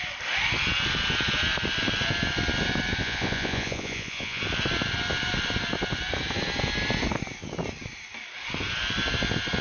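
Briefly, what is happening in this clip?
Electric drill driving a 1/2-inch annular cutter over the steel muzzle of an AR-180B barrel.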